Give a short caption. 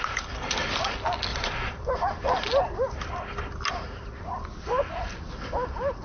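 Dogs giving faint, repeated short yelps.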